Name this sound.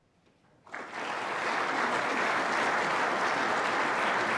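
audience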